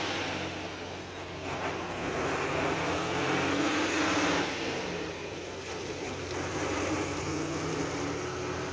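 Vehicle noise swelling and fading twice, as heavy vehicles go by, over a steady low engine hum.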